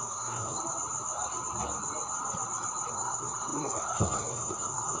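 A steady high-pitched cricket trill, with a few faint short taps near the start and about two-thirds of the way through.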